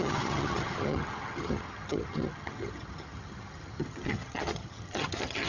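Sandpaper being pressed and folded around a thin wooden stick to make a makeshift sanding block: rubbing and paper crackle, with scattered soft taps and a cluster of sharper crackles and clicks near the end.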